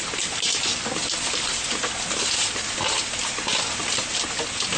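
Live freshwater prawns and an eel handled in a metal basin: scattered light clicks and taps of shells and tails against the metal as a hand sorts through the catch.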